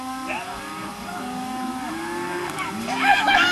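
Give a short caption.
Several people talking and calling out at once.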